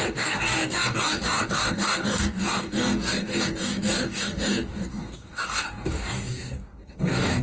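Coarse sharpening stone of a guided knife sharpener rubbed back and forth along a steel knife edge in quick strokes, about four a second, grinding a thick secondary bevel until a burr forms. The strokes ease off a little past the middle and pick up again near the end.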